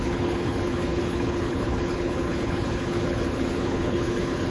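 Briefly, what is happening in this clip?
Ship's engine-room machinery running: a steady drone and hiss with a constant hum, unchanging throughout.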